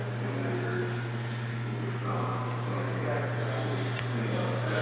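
A steady low hum, with faint indistinct voices in the background and one sharp click about four seconds in.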